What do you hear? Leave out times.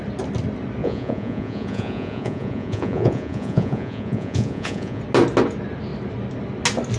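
Metal pliers clicking and scraping against a bathtub drain as it is turned down into its putty seal.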